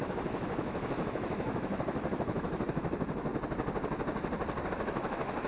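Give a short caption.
Helicopter running on the ground: a steady, loud mix of fast rotor-blade chop and a high, steady engine whine.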